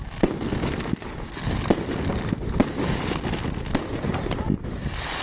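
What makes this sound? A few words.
fireworks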